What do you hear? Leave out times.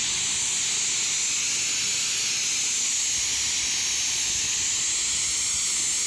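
Pressure-washer jet rinsing foam off a car's front grille and bumper.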